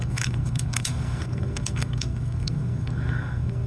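Hard clear plastic crystal puzzle pieces clicking and tapping against each other as they are handled. There are a few sharp clicks in the first two and a half seconds, the loudest about a second in.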